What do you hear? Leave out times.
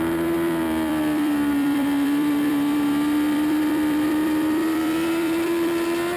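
2008 Yamaha R6's inline-four engine running hard at high revs under race throttle.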